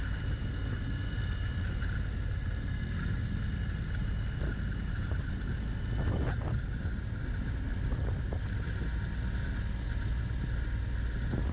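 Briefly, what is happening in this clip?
Wind buffeting the microphone of a moving Honda NC750X motorcycle, with its parallel-twin engine running steadily beneath.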